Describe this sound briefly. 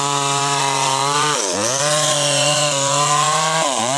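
Large two-stroke chainsaw with a 22-inch bar cutting into a mahogany trunk. The engine revs high under throttle and repeatedly drops back and picks up again.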